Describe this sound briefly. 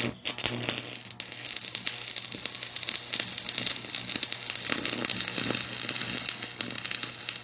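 Stick welding with a 2.5 mm coated electrode on thin steel sheet, powered by a transformer welding machine. The arc catches with a few stuttering crackles.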